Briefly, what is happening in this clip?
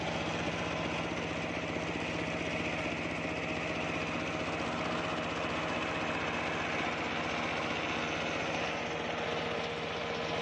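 Homemade bench circular saw running steadily as it rips a coconut-wood log, a steady machine hum with the spinning blade's whine.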